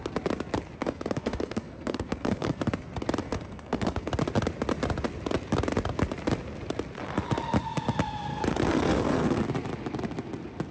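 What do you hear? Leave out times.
Fireworks display: rapid crackling and banging of aerial shells.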